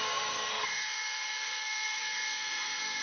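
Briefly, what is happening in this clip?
Enjoywood M4 galvo fiber laser engraver running as it marks a logo into steel pliers: a steady high-pitched whine and hiss.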